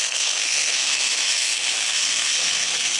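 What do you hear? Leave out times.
Clockwork wind-up toys, a walking robot and a caterpillar, whirring and rattling as their spring motors run down, a steady dense mechanical clatter.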